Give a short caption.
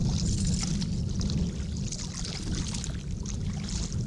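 Kayak paddling.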